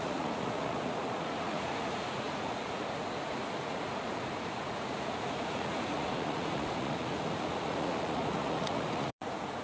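Steady rush of ocean surf breaking. The sound drops out for a split second near the end, at an edit.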